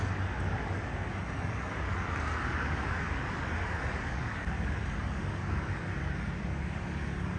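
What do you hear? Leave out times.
Steady motor-vehicle noise.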